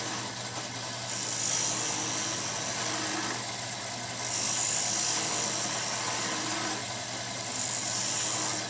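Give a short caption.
Drill press motor running steadily, spinning a wooden mandrel.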